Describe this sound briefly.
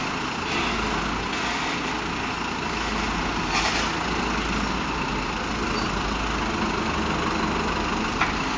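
Caterpillar backhoe loader's diesel engine running steadily while it loads earth and broken asphalt into a dump truck, with a few short, sharp clatters.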